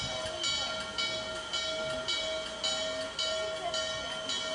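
Norfolk & Western 611 steam locomotive's bell ringing steadily, a little under two strokes a second, as the engine rolls slowly forward, with a low rumble underneath.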